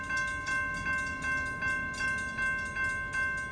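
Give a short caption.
Railroad grade-crossing bell ringing in steady repeated dings.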